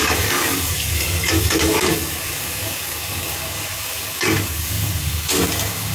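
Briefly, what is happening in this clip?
Peeled field beans frying in hot oil in an iron kadai, sizzling steadily.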